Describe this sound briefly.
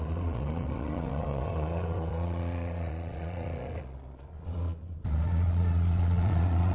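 Big off-road mud truck engine revving hard, its pitch rising and falling.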